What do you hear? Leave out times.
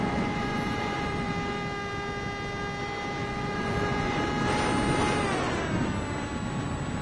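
Electric motor and pusher propeller of a Parkzone Icon A5 RC foam plane in flight, heard from a camera on its cockpit: a steady high whine over wind rushing past the microphone.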